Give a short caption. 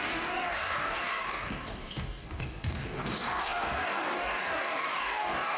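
Live game sound in an indoor basketball gym: a ball bouncing on the hardwood court amid the voices of players and spectators echoing around the hall, with short breaks where the sound drops out.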